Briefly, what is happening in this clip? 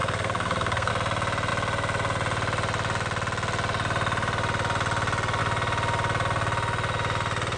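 Weima 12 hp single-cylinder air-cooled diesel engine of a BSR 1100 BE walk-behind rotary tiller running steadily while its tines churn the soil.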